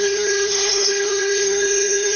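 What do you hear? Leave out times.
2.2 kW spindle of a homemade CNC router running steadily with a high whine while its bit mills copper-clad PCB board.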